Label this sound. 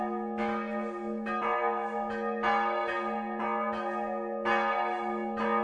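church bell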